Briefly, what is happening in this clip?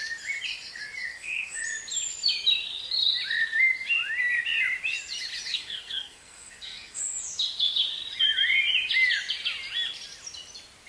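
Several songbirds chirping and trilling in overlapping outdoor birdsong.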